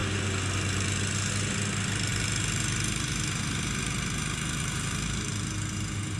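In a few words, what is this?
lawn mower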